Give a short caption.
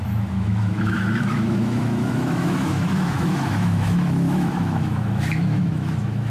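Subaru Impreza rally car's flat-four engine working hard through a tight section, its revs rising and falling repeatedly as it accelerates and lifts.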